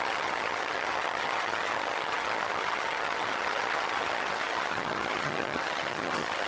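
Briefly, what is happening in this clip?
Steady outdoor rushing noise with no clear rhythm.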